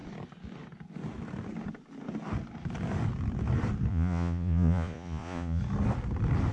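Wind rumbling and buffeting on the camera microphone, low and uneven, growing louder about two seconds in, with a few soft knocks.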